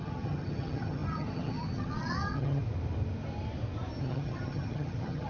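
Cummins ISL9 diesel engine of a 2011 NABI 416.15 (40-SFW) transit bus running steadily, heard from inside the bus as a low rumble with a constant hum.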